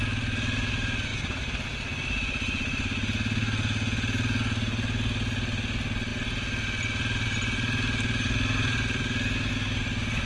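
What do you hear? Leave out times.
Single-cylinder four-stroke ATV engine running at low trail speed, its note rising and falling as the throttle changes over a rough dirt track.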